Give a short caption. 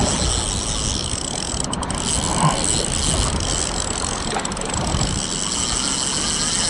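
Spinning reel ratcheting and whining under load as a hooked crevalle jack pulls against the rod.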